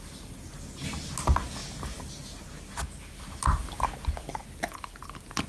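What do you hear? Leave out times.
Dog chewing and gnawing at a rubber treat-dispensing chew toy, teeth clicking and crunching on it.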